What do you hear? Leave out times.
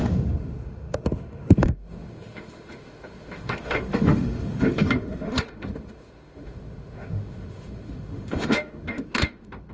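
Semi truck's diesel engine idling steadily, with scattered knocks and clicks over it.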